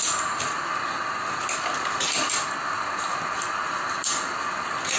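Ground onion paste frying softly in oil in a non-stick pan, a steady low sizzle, with a few light clicks and scrapes of a plastic spatula against the pan; the sharpest click comes a little past four seconds in.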